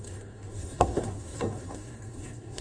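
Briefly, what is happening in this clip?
Wooden spatula stirring and scraping chopped broccoli leaves and sliced green olives around a nonstick frying pan while they sizzle in oil. The scrapes come irregularly throughout.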